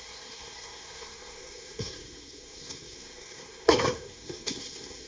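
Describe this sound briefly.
Shredded red cabbage sizzling steadily in a stainless steel sauté pan.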